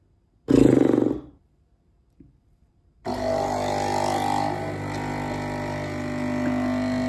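Nespresso capsule machine's pump running steadily while brewing an espresso: an even hum made of several steady tones, starting about three seconds in. Earlier, about half a second in, a brief grunt-like vocal noise.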